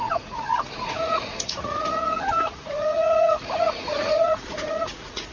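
Domestic hens calling: a string of drawn-out clucking calls, one after another, fading near the end.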